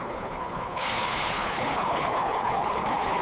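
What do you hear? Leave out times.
Ice hockey rink ambience.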